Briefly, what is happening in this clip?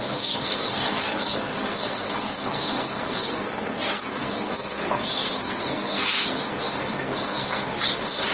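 Whiteboard duster wiping back and forth across the board.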